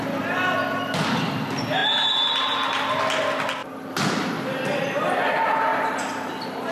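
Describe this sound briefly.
Volleyball play in a large gym: sharp slaps of the ball off players' hands and the hardwood floor, several times over, amid players' shouts and calls.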